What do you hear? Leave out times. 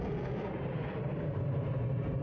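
Steady engine roar like an aircraft in flight, mixed with rushing air noise.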